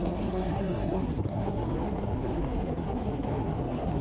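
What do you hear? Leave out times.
Rotax Max DD2 125 cc two-stroke kart engine running at racing speed on track, its pitch rising and falling slightly. A continuous rushing noise of wind and wet-track spray on the onboard microphone runs under it.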